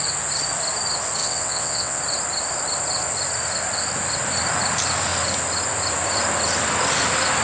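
Insects chirping in the grass: a steady high trill with a pulsed chirp repeating several times a second, over steady outdoor background noise.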